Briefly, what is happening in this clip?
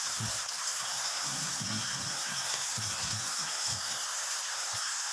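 Heavy rain falling steadily on leaves and banana plants, an even dense hiss.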